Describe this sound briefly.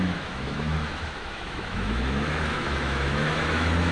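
Land Rover Defender engine running steadily under load.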